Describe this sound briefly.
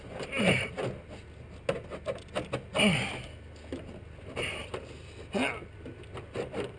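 A man breathing hard after a physical struggle.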